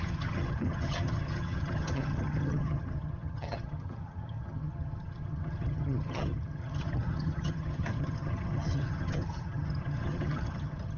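Small fishing boat's engine running with a steady low hum, with scattered sharp knocks and clicks from gear being handled on the deck. The sound drops out briefly near the end.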